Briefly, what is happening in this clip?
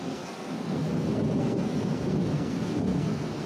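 Steady rain falling.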